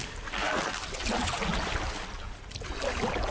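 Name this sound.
kayak paddle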